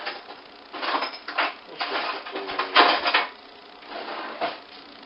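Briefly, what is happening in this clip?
Wooden spoon stirring thick split pea soup in a stainless-steel stockpot: a series of short, irregular stirring strokes.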